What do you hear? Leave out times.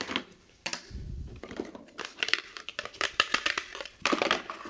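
Hard plastic parts of a toy mini kitchen set being handled: irregular clicks, knocks and rubbing as the case is opened and its toy stovetop buttons are pressed.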